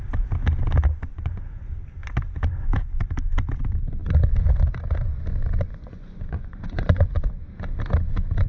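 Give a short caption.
Mountain bike ridden fast down a dirt singletrack, heard from a helmet-mounted camera: a constant low rumble with many sharp clicks and rattles from the bike and its tyres over rough ground.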